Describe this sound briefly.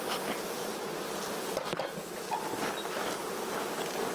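An Africanized honeybee colony buzzing loudly as its hive is opened, the hum slowly growing louder. A few sharp wooden knocks and cracks come through it as the hive tool pries at the lid.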